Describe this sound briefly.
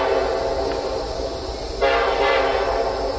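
Distant CSX diesel freight locomotive's multi-chime air horn sounding a series of long blasts.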